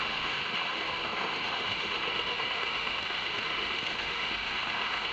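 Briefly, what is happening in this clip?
JENZ HEM 593-R truck-mounted drum chipper running steadily under load as it chips poplar, a loud continuous mechanical din.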